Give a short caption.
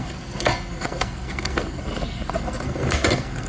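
Cardboard box and paper being handled while unboxing: soft rustling and sliding, with scattered taps and clicks.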